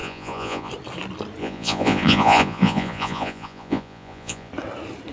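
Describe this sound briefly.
Close eating sounds of a man eating a chicken leg with rice by hand: chewing and biting, heard as many irregular sharp clicks.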